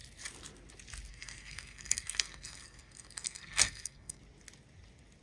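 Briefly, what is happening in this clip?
Hands squeezing and kneading sticky slime packed with small foam beads: a steady run of crackling, popping and crunching as the slime is pulled apart and pressed together, with a few louder, lower squishes.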